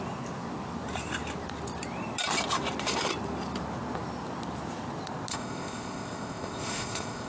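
Small wood fire crackling inside a Bushbox Ultralight twig stove: scattered sharp pops and ticks, with a quick run of loud crackles about two and a half seconds in.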